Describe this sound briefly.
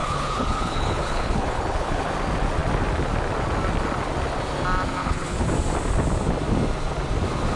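Strong wind rush on the microphone of a camera mounted on a moving sport motorcycle. Under the wind, the bike's inline-four engine note rises and falls as it speeds up and slows.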